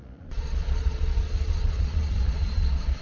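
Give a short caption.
Ambulance engine idling, a loud, steady low rumble heard close to the front of the truck.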